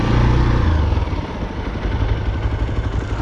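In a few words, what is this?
motorcycle engine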